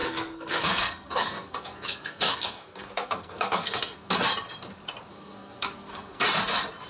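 Metal diya-making press stamping clay lamps: a rapid, irregular clatter of metal knocks and clanks. It pauses for about a second and a half past the middle, then resumes.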